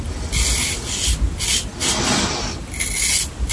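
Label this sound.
safety razor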